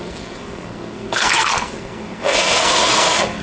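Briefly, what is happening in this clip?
Water poured from a measuring cup into an Instant Pot electric pressure cooker.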